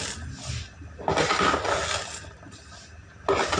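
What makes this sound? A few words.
spoon scooping sugar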